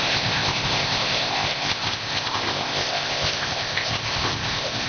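Water splashing and pouring steadily in a small handmade model waterfall and fountain, with a low steady hum underneath.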